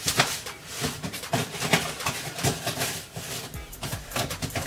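Irregular knocks, thuds and rustling from someone rummaging through shoes and shoe boxes.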